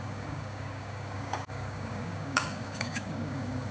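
Metal spatula clinking and scraping against a steel wok as leafy greens are stirred and lifted out of simmering gravy, with sharp clinks about one and a half seconds in, twice or three times around the three-second mark, and once near the end, over a steady low hum.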